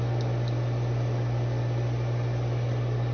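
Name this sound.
hum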